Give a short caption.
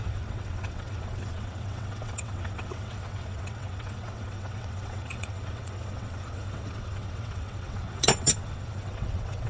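A steel spoon clinking now and then against the spice cup and clay pot as ground spices are spooned in: a few single clinks.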